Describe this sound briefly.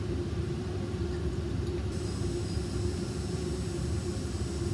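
Steady low rumble with a constant hum from a lab fume hood's ventilation running.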